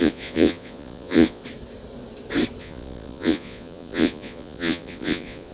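Felt-tip marker drawn across drawing-pad paper in quick short strokes, about eight of them at irregular intervals, sketching twig lines.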